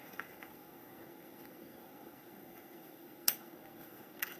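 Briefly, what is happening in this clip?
A handful of small clicks and taps from handling a Canon EOS Rebel T3i DSLR as its power switch is turned on.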